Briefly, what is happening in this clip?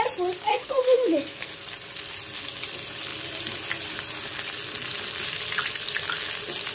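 Batter-coated chicken legs deep-frying in hot oil in an iron kadai: a steady sizzle, stirred and turned with a metal slotted spatula.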